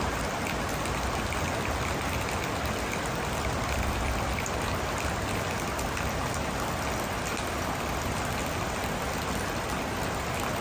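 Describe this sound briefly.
Steady rain falling on forest foliage: an even hiss, with the occasional sharper tap of a single drop.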